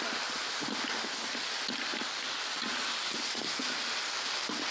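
Chicken and green onions sizzling in a metal wok while a metal spatula stirs them, scraping and knocking against the pan about once a second.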